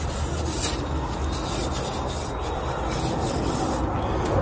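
A rag rubbing linseed oil into a wooden rifle handguard: continuous scuffing strokes of cloth over oiled wood, a little louder near the end.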